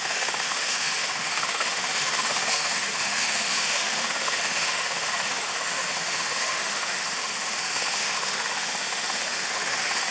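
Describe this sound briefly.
UH-60JA Black Hawk's twin turboshaft engines running through start-up, a steady turbine whine over a loud hiss, as the main rotor turns up to speed.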